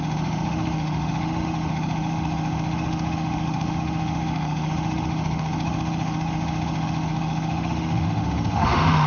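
Mud drag racing car's engine idling steadily at the start line, then suddenly opening up to full throttle, much louder, about eight and a half seconds in as the car launches down the dirt track.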